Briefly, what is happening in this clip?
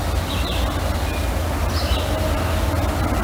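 Red-eyed vireo singing.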